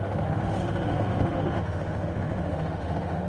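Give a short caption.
AC servo motor, coupled to a small DC machine used as a generator, running steadily at around 820–850 rpm with an even electrical hum.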